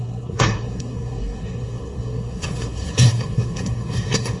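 Kitchen clicks and knocks at the stove: one sharp knock about half a second in, then a cluster of lighter clicks and taps around three seconds in, over a low steady hum.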